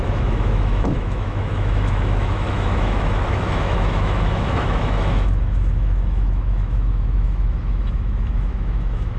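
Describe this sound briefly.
Semi-truck diesel engine idling with a steady low rumble.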